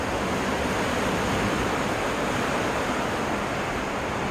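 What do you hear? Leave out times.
Lake waves washing onto a freshwater beach.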